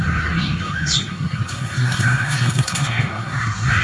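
Small birds chirping and calling, with a quick falling whistle about a second in, over a low steady hum.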